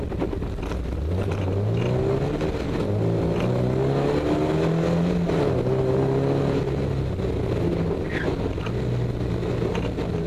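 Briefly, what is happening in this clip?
Rally sprint car's engine heard from inside the cockpit, pulling hard through the gears: the pitch climbs in repeated sweeps and drops back at each shift or lift.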